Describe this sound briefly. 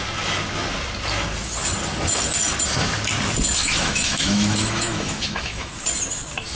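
Close-up chewing of a carne asada taco on a soft corn tortilla: wet, irregular mouth clicks and smacks, with a few short closed-mouth hums of enjoyment.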